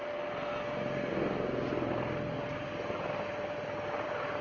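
AgustaWestland AW159 Wildcat helicopter flying overhead in a display: rotor and twin-turboshaft engine noise with a steady whine, swelling briefly about one and a half seconds in.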